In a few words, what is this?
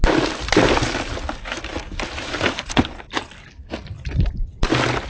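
ice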